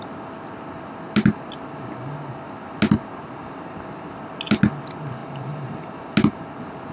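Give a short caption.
Computer mouse clicking.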